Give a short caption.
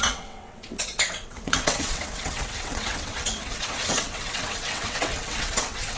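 A metal ladle stirring a liquid marinade in a stainless-steel mixing bowl, a continuous clatter and scrape of metal on metal, stirring to dissolve the sugar.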